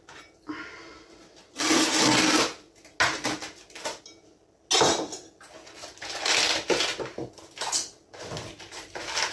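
Kitchen handling noises: an irregular run of rustles, scrapes and light knocks as things are moved about, the loudest burst about one and a half to two and a half seconds in.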